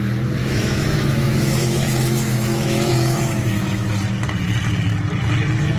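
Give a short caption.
Engines of vintage coupe-bodied dirt-track race cars running hard around the oval. Their engine notes rise and fall as the cars lift for the turns and accelerate out of them.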